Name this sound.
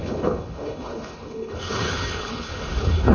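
metro train doors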